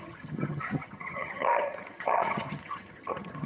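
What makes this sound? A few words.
dog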